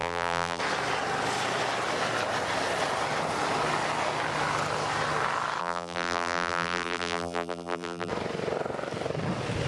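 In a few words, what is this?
helicopter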